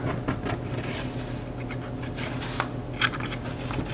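Folded printer paper rustling and scraping against a drink coaster as a paper scooper is pushed under it, with a few scattered short scrapes and taps.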